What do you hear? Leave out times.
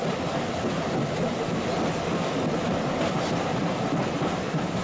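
Steady rumble and running noise of a vintage wooden-bodied railway carriage in motion, its wheels rolling on the track, heard from inside the compartment.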